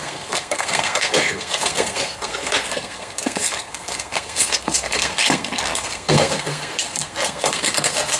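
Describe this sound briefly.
Small cardboard LEGO set box handled and opened by hand: irregular clicks, taps and scrapes of fingers on the card as the sealed top flap is pried and peeled open.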